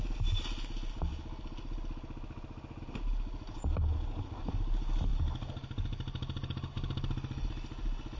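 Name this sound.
dirt bike engine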